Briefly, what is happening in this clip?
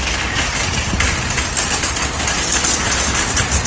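Steady outdoor background noise: a low rumble with an even hiss over it and a few faint clicks.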